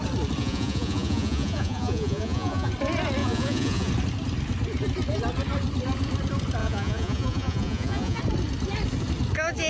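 Small Honda motorcycle engine of a tricycle idling steadily, with people talking nearby.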